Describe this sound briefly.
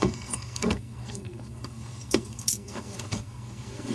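Small metal faucet mounting parts (washer, bracket and anchoring nut) clinking and knocking as they are handled and fitted onto the faucet underneath a bathroom sink, in many short irregular clicks.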